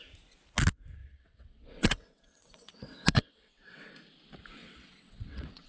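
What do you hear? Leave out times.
A climber's gear and breathing on the rock.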